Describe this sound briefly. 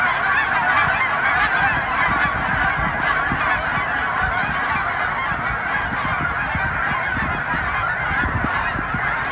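A large flock of geese calling in flight: a dense, continuous chorus of many overlapping honks at an even level.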